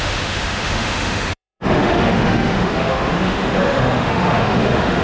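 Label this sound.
fountain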